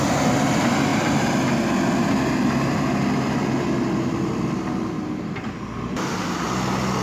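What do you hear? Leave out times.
JCB 3DX backhoe loader's diesel engine working, its pitch rising and falling with the throttle, with a few brief drops in the sound.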